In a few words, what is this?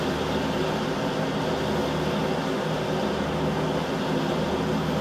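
mechanical hum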